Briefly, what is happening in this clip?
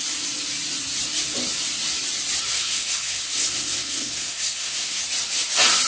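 Steady hiss of steam from a pressure cooker on a lit gas stove burner, fluctuating slightly.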